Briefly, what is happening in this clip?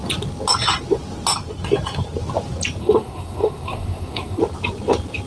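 Metal spoon clinking and scraping in a ceramic bowl of chicken porridge, with soft chewing and mouth sounds between. The sharp clicks come at irregular intervals, and some ring briefly.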